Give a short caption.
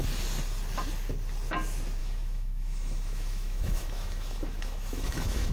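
Scattered light knocks, clicks and rustles from a phone being handled and carried around, over a steady low hum.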